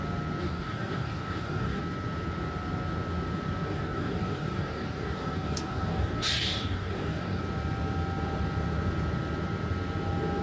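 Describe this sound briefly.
BB 27300 electric locomotive under way, heard from inside the cab: a steady rumble of the running gear on the track, a constant high tone, and a faint motor whine slowly rising in pitch as the train gathers speed. Three brief sharp noises stand out.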